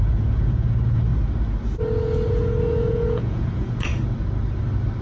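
Phone ringback tone from a smartphone on speakerphone: one steady ring lasting a little over a second, starting a little under halfway in, as an outgoing call rings unanswered. A single sharp click about three quarters of the way in.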